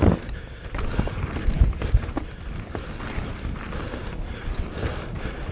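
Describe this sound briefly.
Mountain bike descending a rough gravel trail at speed: tyres running over loose stones with a constant crunching hiss, and the bike rattling and knocking irregularly over bumps and rocks.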